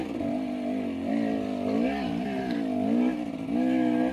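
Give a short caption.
Enduro motorcycle engine revving up and down again and again as the throttle is worked on a climb.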